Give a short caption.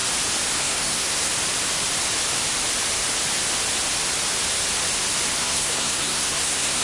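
White noise: a steady, loud, even hiss, strongest in the high frequencies.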